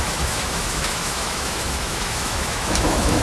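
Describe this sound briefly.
Steady rain falling through a thunderstorm, with rolling thunder rumbling in several long swells.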